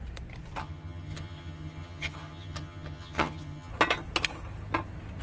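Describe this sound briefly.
Twig fire burning in a small folding metal wood stove.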